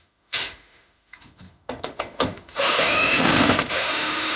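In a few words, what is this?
cordless drill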